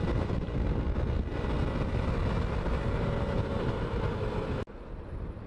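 Bajaj Discover 125 ST single-cylinder motorcycle engine running under way, mixed with heavy wind noise. It cuts off abruptly about four and a half seconds in to a much quieter, steady background.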